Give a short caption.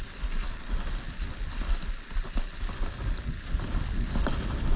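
Wind buffeting the camera microphone, a fluctuating low rumble, with three sharp clicks.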